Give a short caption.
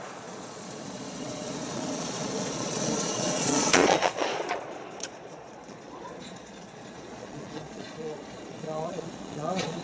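Manurhin MR73 revolver firing .38 Special rounds slow-fire.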